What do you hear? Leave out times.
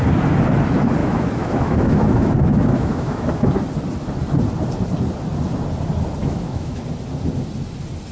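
A sudden loud thunderclap.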